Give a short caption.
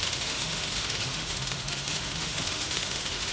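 Rain drumming steadily on a car's roof and windshield, heard from inside the cabin while driving on a wet road, with the car's low engine hum underneath.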